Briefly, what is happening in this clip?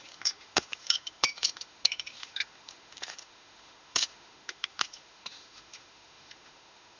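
Vintage china plates cracking and crunching under stomping work boots.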